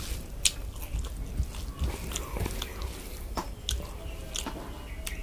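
Close-up eating sounds: a person chewing rice, with scattered wet mouth clicks and smacks, the sharpest about half a second in, while fingers squish rice mixed with dal on the plate.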